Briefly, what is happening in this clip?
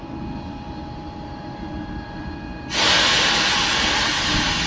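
ČD 'Eso' electric locomotive moving slowly.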